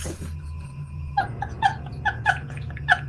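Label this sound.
animal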